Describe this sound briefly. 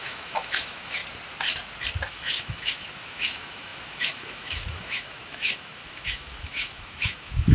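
Kitchen knife peeling the skin off a raw cassava root.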